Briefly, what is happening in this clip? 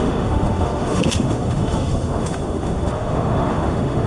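Mountain bike rolling over a rough dirt singletrack: a steady rumble and rattle of tyres and frame over the ground.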